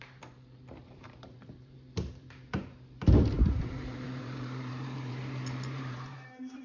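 A house door being opened into a room: a string of small clicks and taps, then one heavy thump about three seconds in. A steady low hum with a hiss runs underneath and stops near the end.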